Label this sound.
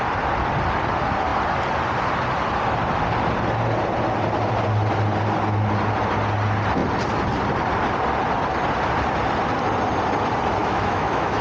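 truck engine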